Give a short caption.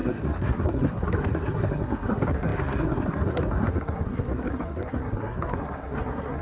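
Car driving along a street: steady road and engine noise with wind buffeting the microphone, and scattered light clicks over it.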